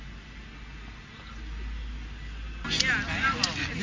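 Steady low outdoor rumble that grows louder about one and a half seconds in. Just before the end a man starts talking over it.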